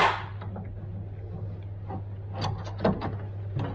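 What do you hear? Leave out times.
Scattered clicks and knocks of metal fittings being handled as a boiler filling loop is screwed onto its valves by hand, over a steady low hum.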